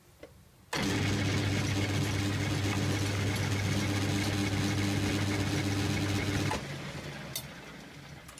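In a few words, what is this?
lathe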